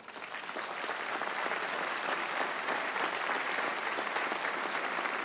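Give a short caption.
Large audience applauding.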